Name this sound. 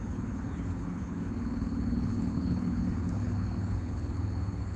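train engine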